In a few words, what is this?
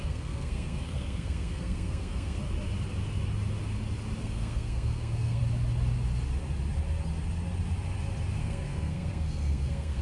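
ambient rumble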